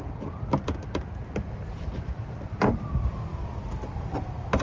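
Steel claw hammer clicking against a plastic push-pin clip as it pries the clip out of a Jeep Wrangler's plastic fender liner: a few light taps, one sharp snap around the middle, and a quick run of clicks near the end.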